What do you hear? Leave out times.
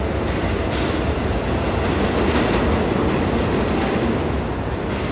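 A moving vehicle's steady rumble, with a few faint knocks.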